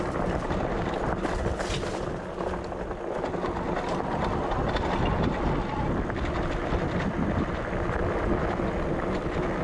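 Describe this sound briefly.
Wind buffeting the microphone over tyre and trail rumble as an ENGWE X24 electric bike rides downhill off-road, with a steady hum underneath.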